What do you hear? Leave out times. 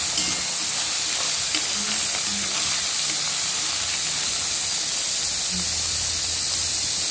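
Grated potato sizzling and crackling as it fries in hot oil in a wok, a steady hiss with many small pops.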